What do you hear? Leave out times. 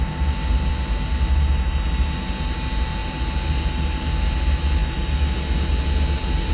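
Milltronics Partner 1G CNC vertical machining center running its spindle with no tool in it: a steady electric whine over a low hum.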